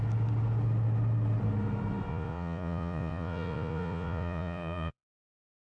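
Dodge Ram pickup's engine pulling away and passing, loudest about a second in, over street traffic. From about one and a half seconds in, a two-tone emergency-vehicle siren alternates between two pitches. The sound cuts off abruptly about four and a half seconds in.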